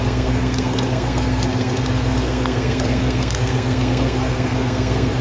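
Aquarium air pumps and an air-driven sponge filter running: a steady low hum under an even hiss of bubbling water, with a few faint ticks.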